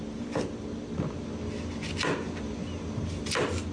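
Kitchen knife slicing through tomato and onion on a plastic cutting board: a few sharp knocks of the blade meeting the board, irregularly spaced, the loudest near the end, over a faint steady hum.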